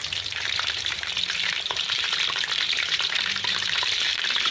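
Frog pieces deep-frying in a wok of hot oil, in their first of two fryings: a steady, dense crackle and sizzle of bubbling oil.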